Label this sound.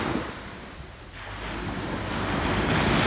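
ocean waves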